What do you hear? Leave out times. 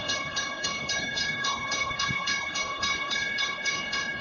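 A railroad crossing signal bell rings steadily with rapid, even strikes, while an approaching diesel locomotive's low engine rumble grows.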